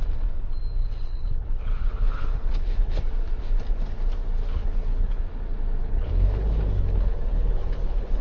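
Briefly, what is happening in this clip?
Motorhome driving on a narrow country road, heard from inside the cab.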